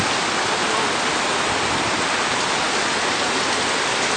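Heavy rain and brown floodwater pouring over the edge of a concrete roadside drain, a steady rushing noise.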